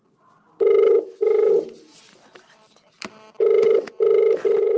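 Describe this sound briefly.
Telephone ringback tone heard on a phone line.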